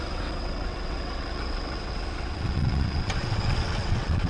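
Off-road 4x4 engines running with a steady low rumble that swells louder and more uneven about two and a half seconds in. A single faint click comes shortly after.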